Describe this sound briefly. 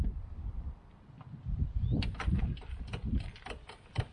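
Kartt caravan jockey wheel being fitted and wound down by its crank handle: runs of rapid, evenly spaced metallic clicks from the winding mechanism, with occasional heavier knocks as the wheel and clamp are handled.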